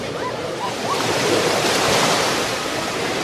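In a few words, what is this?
ocean waves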